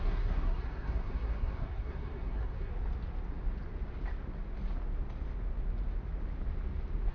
Brussels, Rue Dejoncker, demonstration
PCM-M10, SP-TFB-2, binaural.
13 February 2012, 09:23